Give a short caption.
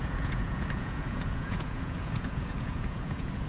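A train running along the track.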